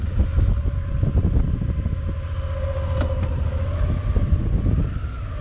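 Suzuki motorcycle engine running steadily under throttle, its pitch wavering slightly near the end, as the bike is worked out of soft sand where it is stuck.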